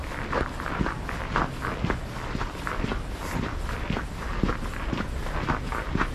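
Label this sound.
footsteps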